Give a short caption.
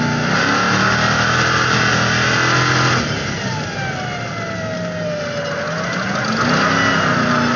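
Stadium Super Truck's V8 race engine pulling hard at full throttle.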